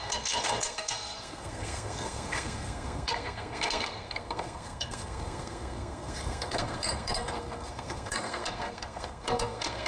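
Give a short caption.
Scattered metal clinks, knocks and scrapes as an electric exhaust cutout and its flange are handled and fitted against the exhaust pipe by gloved hands.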